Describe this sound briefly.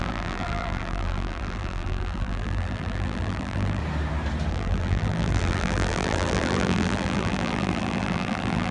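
Heavy diesel earthmoving machinery running under load.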